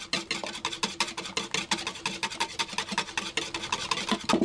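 Wire whisk beating egg yolk and oil into mayonnaise in a bowl, quick even scraping strokes against the bowl, whisked in figure-eights as the oil is poured in and the emulsion starts to thicken.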